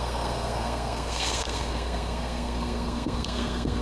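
A steady low mechanical hum with a faint constant tone in it, broken by a short hiss about one and a half seconds in and two sharp clicks near the end.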